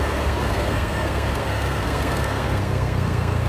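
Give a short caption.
Motor scooter engine running steadily as it rides along a paved street, its note shifting slightly up and down, with road and wind noise.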